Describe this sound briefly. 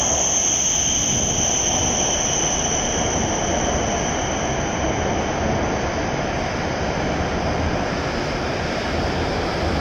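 E7 series Shinkansen pulling into the platform and slowing.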